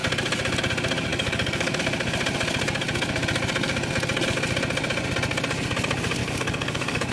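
Single-cylinder diesel engine of a two-wheel walking tractor running steadily with a rapid, even beat, working against a load while its cage wheels spin and sink in soft paddy mud.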